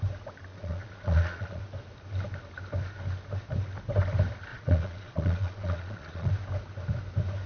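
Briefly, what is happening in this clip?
Sea water slapping and lapping against a paddled kayak's hull, a steady stream of irregular low knocks and splashes.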